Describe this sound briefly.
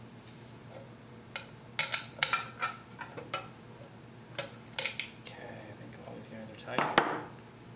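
Scattered metallic clicks, clinks and knocks as a caster wheel and its screws and washers are fitted by hand into an R2-D2 replica's aluminum center-foot housing.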